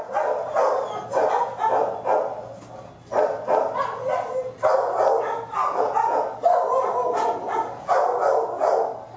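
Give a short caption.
Dogs in shelter kennels barking and yipping, many calls overlapping almost without pause, loud throughout.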